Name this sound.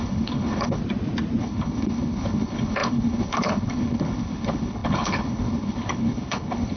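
knitting machine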